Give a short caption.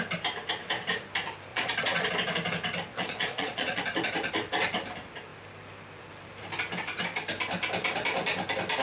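Cheesecake batter being beaten by hand in a bowl: fast, steady clicking strokes of the utensil against the bowl.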